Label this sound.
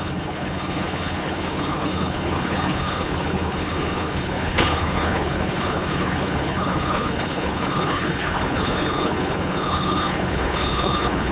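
backup alarm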